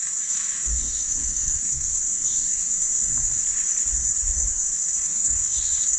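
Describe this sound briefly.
A steady, high-pitched chorus of insects.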